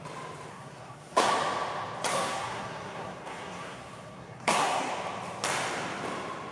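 Badminton rackets striking the shuttlecock during a rally: four sharp hits, two about a second apart, a pause, then two more, each ringing on in the echo of a large hall.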